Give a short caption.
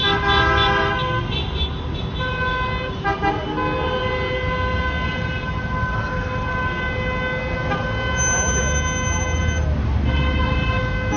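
Car horns and car alarms sounding as steady, held tones over street traffic.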